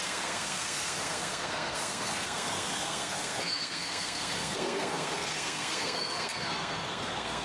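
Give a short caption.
LZ-1500L open dual-shaft mixer running under test, its anchor agitator and high-speed dispersers driven by electric motors: a loud, steady mechanical noise. A thin high whistle comes and goes several times.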